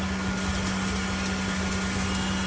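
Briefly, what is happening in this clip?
Double-decker bus heard from inside the upper deck while driving along: a steady low hum over a rumble from the running gear and road.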